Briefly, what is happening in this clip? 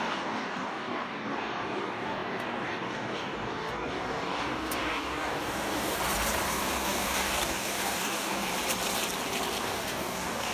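Several NASCAR race trucks' V8 engines running together at speed, a dense engine din whose many pitches rise and fall as the trucks go by.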